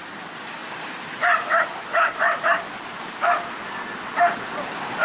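A dog barking repeatedly: a quick run of barks about a second in, then single barks every second or so.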